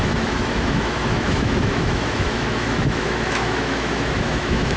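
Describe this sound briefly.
Steady low rumble and hiss of background noise.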